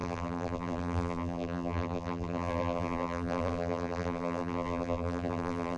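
N700-series Shinkansen standing at the platform, its onboard equipment giving a steady hum with a constant low tone. About three seconds in, a couple of steady higher tones join.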